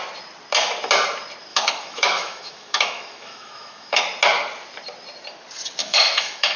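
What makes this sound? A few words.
wrench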